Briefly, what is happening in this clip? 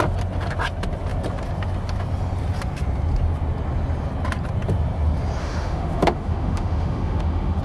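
Plastic clicks, taps and knocks as a 2012 Ford Mustang's instrument cluster is worked loose from the dash and pulled out by hand, over a steady low hum.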